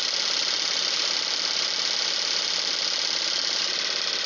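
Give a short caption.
Steady mechanical whirr of a running 8 mm film projector, even in pitch and level throughout.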